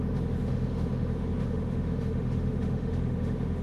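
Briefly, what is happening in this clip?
JCB 3CX backhoe loader's diesel engine running steadily, with a steady tone over the engine note, while its hydraulics hold the machine up on its front bucket and backhoe arm.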